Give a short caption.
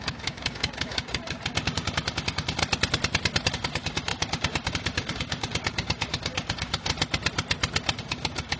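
Vintage single-cylinder stationary engines running, their exhaust giving a fast, even beat.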